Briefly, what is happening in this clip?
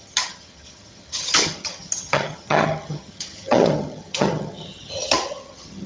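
Telescoping metal tripod legs being collapsed by hand: an irregular string of about a dozen sharp clicks and clacks from the leg-lock clips and the leg sections knocking together.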